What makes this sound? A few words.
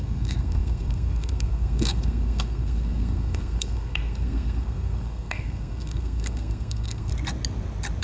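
vape mod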